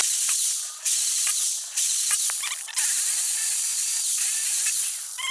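Bosch electric drill with a small bit boring into a steel half-inch pipe fitting: a louder run stops just after the start, then the drill works in short runs about a second long with brief breaks, the bit cutting the steel with a high hiss.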